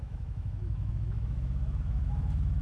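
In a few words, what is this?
vehicle engine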